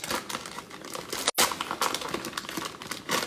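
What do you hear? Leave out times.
Plastic wrapper of a football trading-card pack crinkling and tearing as it is opened in the hands, a continuous run of small crackles.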